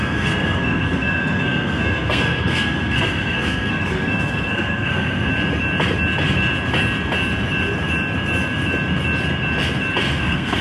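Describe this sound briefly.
A freight train of autorack and gondola cars rolling past slowly: a steady rumble with irregular clacks as the wheels cross rail joints. Over it runs a constant high wheel squeal.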